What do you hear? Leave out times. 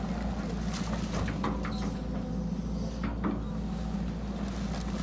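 Hydraulic excavator's diesel engine running steadily, with scattered clicks and clatter over the low engine drone.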